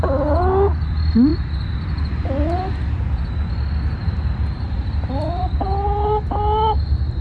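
Backyard hens clucking and calling, about half a dozen separate short calls, several rising in pitch, with a pair of calls close together about five and a half to six and a half seconds in.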